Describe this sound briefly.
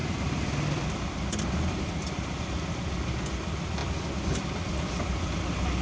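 Steady engine and road noise from a vehicle driving down a street, a continuous low hum with surrounding traffic.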